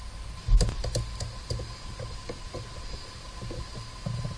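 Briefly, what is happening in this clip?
Scattered clicks and knocks of hands working parts in a car's engine bay.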